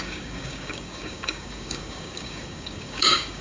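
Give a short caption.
Close-up eating sounds of a person chewing food eaten by hand, with soft mouth clicks and smacks and light clinks of plates.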